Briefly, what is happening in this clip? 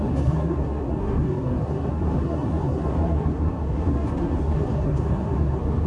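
Airbus A319 cabin noise in flight: the jet engines and airflow make a steady drone, with a faint steady whine above it. A few light clicks come and go.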